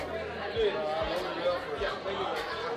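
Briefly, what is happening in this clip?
Several people talking over one another in a busy room, with a man saying "thank you, man."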